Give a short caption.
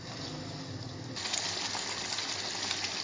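Chicken in a creamy gravy bubbling and sizzling in a karahi, with a wooden spoon stirring and now and then scraping the pan.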